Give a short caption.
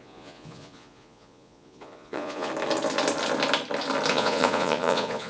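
Murky water poured through a cloth handkerchief to strain out visible particles.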